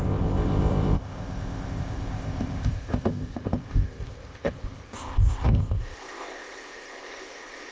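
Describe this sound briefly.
Handling noise of a GoPro camera being gripped and set in place: a low rubbing rumble with scattered knocks.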